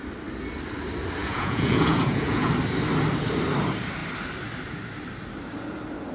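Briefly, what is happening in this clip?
A Newag Impuls multiple-unit train passing over a level crossing.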